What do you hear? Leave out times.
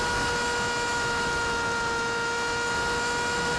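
Small brushless outrunner motor (Sunnysky 2204 2300kv) spinning a 6045 propeller on a foam flying wing, heard from a camera mounted on the airframe.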